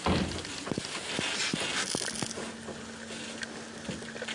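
Clothing rustling with about six sharp knocks in the first two and a half seconds: a hunter shifting with his rifle and gear inside an enclosed hunting blind.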